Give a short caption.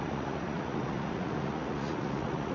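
A Bombardier Flexity Outlook streetcar at an underground station platform, its running equipment giving a steady low hum and rumble.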